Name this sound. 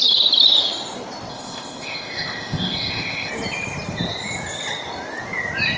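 parakeet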